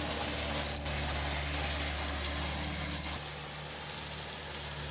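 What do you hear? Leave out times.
Mahindra 575 DI tractor's four-cylinder 2730 cc diesel engine running steadily under load while it pulls a fully loaded sugarcane trolley.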